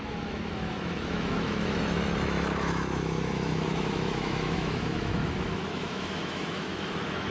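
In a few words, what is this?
road traffic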